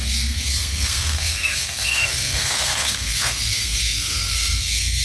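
Cicadas buzzing as a steady high hiss, with low wind rumble on the microphone and a few faint, short high peeps.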